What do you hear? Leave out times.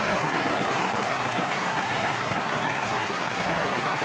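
Heavy rain falling steadily.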